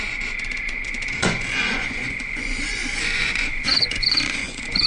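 Crickets chirping in a steady night chorus, with four short, louder chirps near the end and a single sharp knock about one and a half seconds in.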